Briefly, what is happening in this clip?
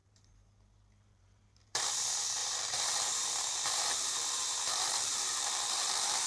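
Corded electric drill with a 3 mm bit running, boring a hole through a plastic LEGO pneumatic cylinder inlet.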